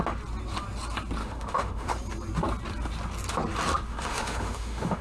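Gloved hands handling a trading-card box, its plastic wrap and foil packs: light clicks and taps about once a second, with faint rustling.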